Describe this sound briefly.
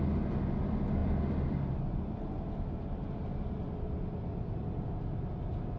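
Setra S 415 NF city bus under way, heard from inside: its diesel engine and Voith automatic gearbox running steadily, the engine pitch rising and falling as it changes speed and gears.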